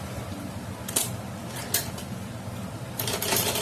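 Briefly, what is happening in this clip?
Sewing machine stitching cloth.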